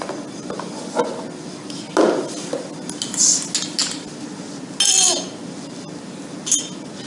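Small hard plastic test pieces clicking and clattering as they are handled and set down: several separate clinks, the sharpest about one and a half seconds in, and a short rattle about four and a half seconds in.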